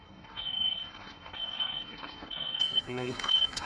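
Radio pager bleeping: a steady high beep about half a second long, repeated roughly once a second, five times, calling the crew to get in touch.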